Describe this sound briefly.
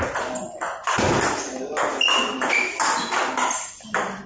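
A table tennis rally.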